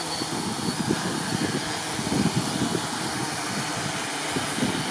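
Multirotor drone's propellers whirring steadily as it descends under automatic landing, with gusty wind buffeting the microphone.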